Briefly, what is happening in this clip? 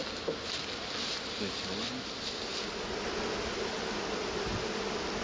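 Scattered light knocks and clicks.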